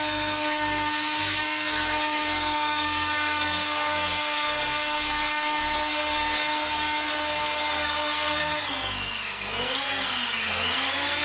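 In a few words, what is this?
orbital sander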